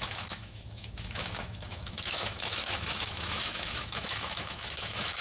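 Plastic food packaging crinkling and rustling in the hands as it is opened and handled, in irregular bursts that are loudest midway through and again near the end.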